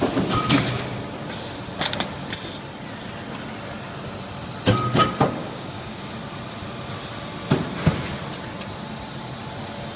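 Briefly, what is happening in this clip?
Automated sheet-metal panel forming line for chest freezer side panels running.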